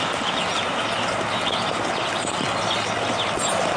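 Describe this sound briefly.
Steller's jay pecking at the food in a hanging wire-basket feeder.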